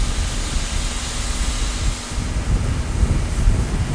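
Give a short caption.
JNR Class D51 steam locomotive rolling slowly into a station.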